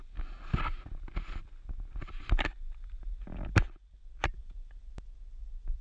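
Handling noise from an action camera on a hand-held selfie stick: irregular rubbing and scraping, then a few sharp clicks and knocks about three and a half to four and a half seconds in, over a low wind rumble on the microphone.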